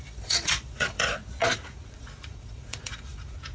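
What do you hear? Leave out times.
Sharp plastic clicks and knocks from handling a quartz clock movement and a plastic wall-clock case.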